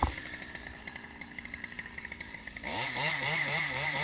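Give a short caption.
Small top-handle chainsaw cutting pine limbs.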